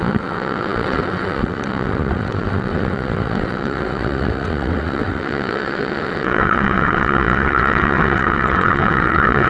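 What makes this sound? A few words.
jet ski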